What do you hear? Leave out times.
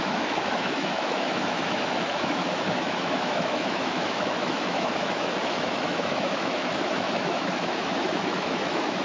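Mountain creek rushing over rocks in a steady rush of water.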